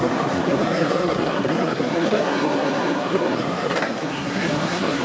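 PKP Cargo ET42 twin-section electric freight locomotive passing, followed by a train of open coal wagons rolling by: a steady rumble of wheels on rail that builds as the locomotive comes up, with a few faint wheel clicks.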